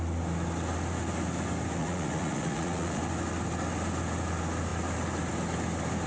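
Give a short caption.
Pitts Special S2A's four-cylinder Lycoming engine and propeller running in aerobatic flight, a steady drone with rushing wind noise, heard from inside the cockpit.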